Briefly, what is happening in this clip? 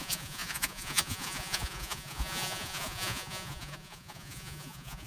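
Palm fronds rustling and scraping as a bundle of them is pushed and packed down into a hole in the ground, with scattered sharp snaps and crackles.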